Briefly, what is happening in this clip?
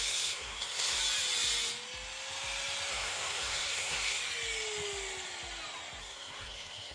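Handheld angle grinder cutting through the metal bars of a window grille.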